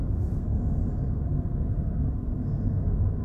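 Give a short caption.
Steady mechanical hum and rumble of running machinery.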